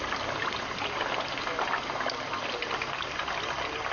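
Tofu triangles deep-frying in hot oil in a wok: a steady, dense sizzle and crackle of bubbling oil.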